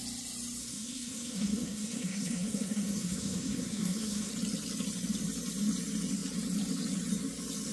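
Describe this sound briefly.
Kitchen faucet running a steady stream into the sink drain and over the garbage disposal tablet's foam, with a steady low hum underneath.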